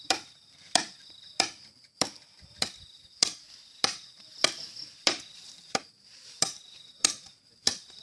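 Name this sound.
knife chopping wood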